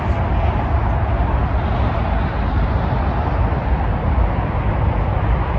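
Wind buffeting the microphone: a steady, loud rumbling hiss with no other clear sound above it.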